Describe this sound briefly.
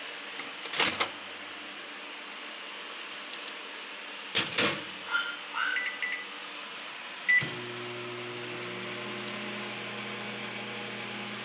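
Countertop microwave oven being worked: two loud clacks, a quick run of keypad beeps and one more beep.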